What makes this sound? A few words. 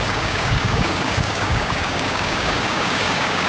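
bird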